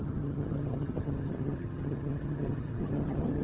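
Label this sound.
scooter engine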